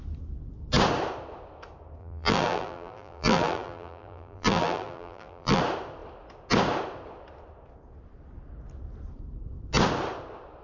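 Seven shots from a stainless .45 ACP 1911 pistol. Six come about a second apart, then there is a pause of about three seconds before the last one, and each shot dies away over about a second.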